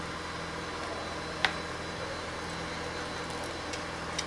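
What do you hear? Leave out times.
Light clicks and ticks of thin wire being wound by hand into loops around a model tree trunk, over a steady machine-like hum.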